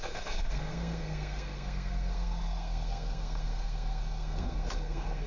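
2009 Nissan X-Trail's 2.5-litre four-cylinder petrol engine turned over briefly by the starter, catching with a short rise in revs about half a second in, then idling steadily. A single sharp click near the end.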